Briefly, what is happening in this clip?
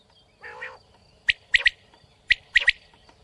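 Common quail calling: short, sharp calls repeated in quick series.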